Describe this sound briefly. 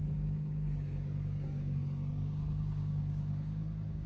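Lamborghini Huracán's V10 engine idling with a steady low drone as the car creeps along at walking pace.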